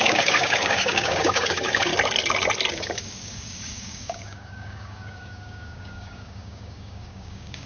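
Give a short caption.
Water running in two spells.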